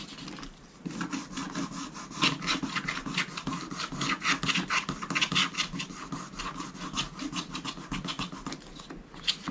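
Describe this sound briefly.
A wooden scratch stylus scratches quick, short strokes through the black coating of a scratch-art card, pausing briefly a few times.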